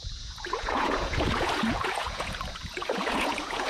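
Shallow creek water splashing and sloshing. It starts about a second in as irregular short splashes that continue.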